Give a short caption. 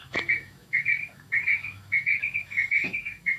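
Female quail calling: short high notes in quick clusters of two to four, repeated over and over.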